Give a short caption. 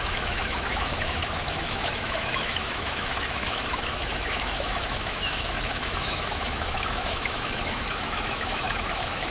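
Water running and trickling steadily, with small splashes.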